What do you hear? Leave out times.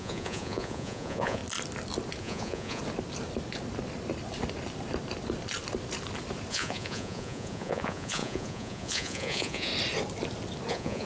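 Close-miked eating of braised pork knuckle: chewing with irregular sharp mouth clicks and smacks.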